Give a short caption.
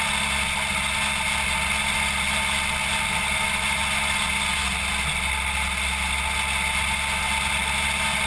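BMW F800GS's parallel-twin engine running at a steady highway cruise, with wind and road noise, heard from a camera mounted low on the side of the bike.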